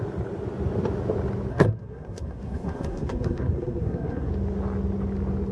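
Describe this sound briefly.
A 2010 Dodge Journey's engine idling steadily with a low hum.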